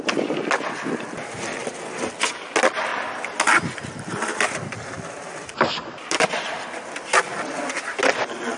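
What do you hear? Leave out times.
Skateboard rolling on asphalt, with about ten sharp clacks of the tail popping and the board landing as ollies are attempted on flat ground.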